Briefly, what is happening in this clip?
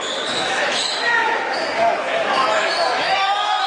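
Live game sound in a school gymnasium: a basketball dribbling on the hardwood court amid crowd chatter and shouts, echoing in the large hall.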